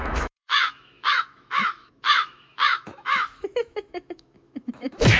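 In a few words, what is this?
dog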